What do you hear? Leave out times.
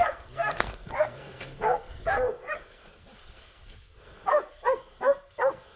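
Boar-hunting dogs baying.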